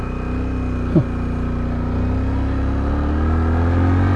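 Motorcycle engine running at speed, its pitch and loudness rising slowly as it accelerates. A brief rising chirp comes about a second in.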